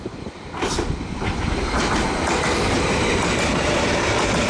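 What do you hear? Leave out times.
A train running past, its wheels clacking over rail joints.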